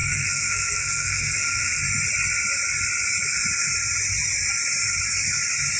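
Steady hiss with a low, unsteady hum from running laboratory equipment; no distinct clicks or changes.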